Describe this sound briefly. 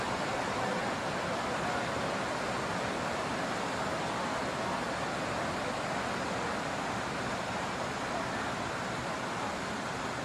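Steady roar of rushing wind and engine noise through the open paratroop jump door of a C-17 Globemaster III in flight.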